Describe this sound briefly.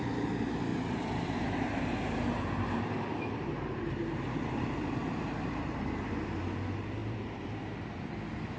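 Steady road traffic noise from cars, minibuses and a container truck going by on a highway, with low engine hum throughout.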